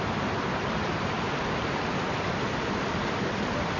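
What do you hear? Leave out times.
Whitewater rapid rushing over boulders close to the microphone: a steady, unbroken wash of water noise.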